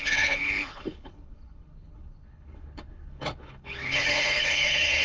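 Dremel rotary tool with a round burr bit running at a steady high whine as it roughens the broken cylinder-head lug. It is switched off about half a second in and winds down, leaving a quiet gap with a couple of small clicks. About three and a half seconds in it is switched on again and spins back up to a steady whine.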